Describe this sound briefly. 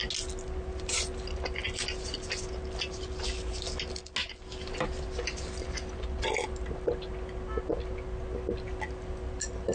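Close-miked chewing of sauced smoked barbecue chicken: a run of wet mouth clicks and smacks.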